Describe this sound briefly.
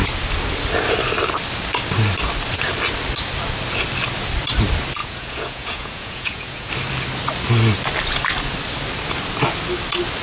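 A man peeling green citrus fruit with a machete and eating it: many sharp clicks and wet smacks, with short breathy slurps in between.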